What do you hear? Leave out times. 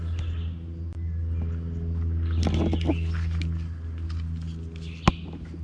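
Footsteps crunching along a gravel trail.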